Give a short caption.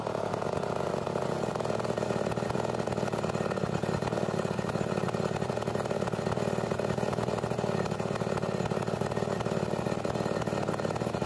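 Two-stroke chainsaw ripping lengthwise through a dense Borneo ironwood (ulin) log.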